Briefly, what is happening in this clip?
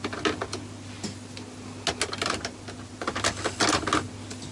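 Yellow felt-tip marker being scribbled rapidly back and forth over a small piece of paper, colouring it in, in long runs of quick strokes with short pauses. Before that come only a few scattered light taps and clicks.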